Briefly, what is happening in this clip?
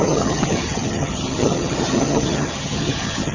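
Steady jet aircraft noise on an airport apron, with a thin high whine running throughout.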